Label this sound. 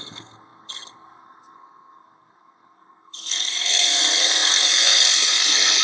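wood lathe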